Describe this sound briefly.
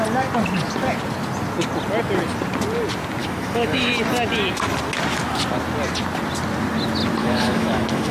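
A few sharp pops of tennis balls struck by rackets and bouncing on a hard court, scattered through.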